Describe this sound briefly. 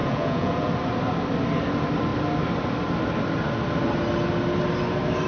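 Hitachi IGBT VVVF inverter and traction motors of a JR Kyushu 817 series 3000 electric train, heard from inside the car.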